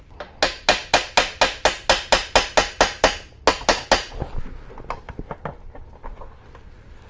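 Mallet rapidly tapping the brass valve casing of a vintage single-piston bugle: about four sharp blows a second for nearly three seconds, a brief pause, three more, then a few lighter taps. The tapping is to work loose a piston stuck fast by decades of corrosion.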